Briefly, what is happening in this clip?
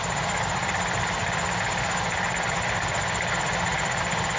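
Combine harvesters running while harvesting canola: a steady engine and threshing drone.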